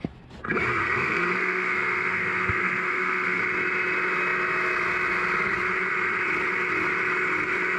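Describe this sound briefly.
Stihl battery-powered chainsaw carving a small branch log.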